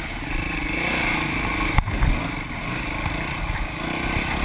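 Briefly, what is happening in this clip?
Dirt bike engine being ridden hard, revving up and down as the throttle is opened and closed, with a few sharp knocks over the rough trail.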